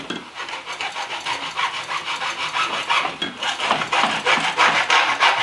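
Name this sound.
hacksaw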